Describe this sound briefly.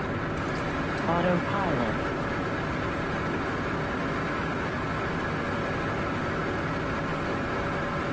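Steady cockpit noise of a Cessna Citation M2 jet in flight: engine and airflow noise with steady high tones.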